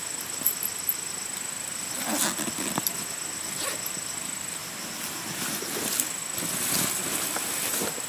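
Fabric backpack being handled, closed up and lifted: irregular rustling of nylon fabric and straps, busiest about two seconds in and again in the last few seconds. A steady high-pitched buzz runs underneath.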